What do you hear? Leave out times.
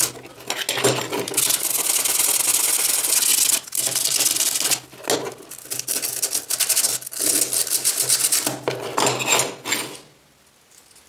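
Abrasive rubbing on the iron handles of an antique areca nut cutter.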